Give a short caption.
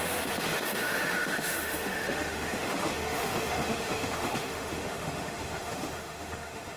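Two-car diesel railcar train (JR KiHa 110-series) pulling away: a steady low engine drone with the clickety-clack of wheels over rail joints, fading steadily as it recedes into the distance.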